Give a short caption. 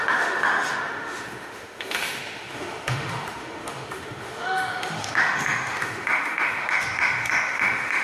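Table tennis balls clicking off bats and the table in rallies.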